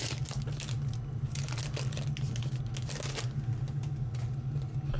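Plastic foil wrapper of a Pokémon trading-card booster pack crinkling and tearing as it is handled and ripped open, in several short bursts, over a steady low hum.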